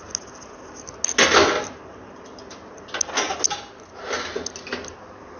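Kitchen utensils being handled: clattering and metallic clinking in three short bursts about one and a half, three and a half and four and a half seconds in, the middle one with sharp clicks.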